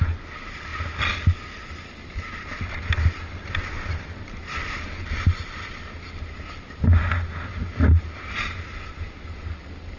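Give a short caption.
Skis hissing and swishing through deep powder snow, with sharp knocks and thumps from pole plants and skis bumping.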